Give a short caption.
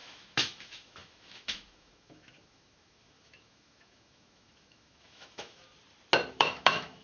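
Hand-cranked, wooden-framed band saw running.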